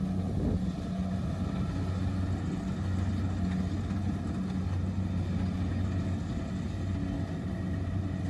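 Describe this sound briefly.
Kubota DC70 rice combine harvester working: its diesel engine runs steadily with a low hum, under the broad noise of the cutting and threshing machinery.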